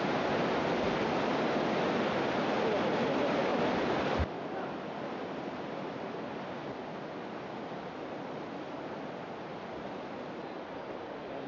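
Rushing white water of a mountain stream tumbling over rocks in a canyon, a steady noisy rush. It drops abruptly to a quieter rush about four seconds in.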